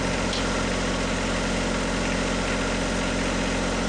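John Deere 1025R compact tractor's three-cylinder diesel idling steadily, with a faint click about half a second in.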